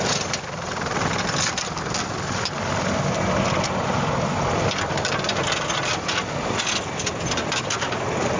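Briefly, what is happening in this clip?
CH-53E Super Stallion heavy-lift helicopter running steadily overhead while hovering with a sling load.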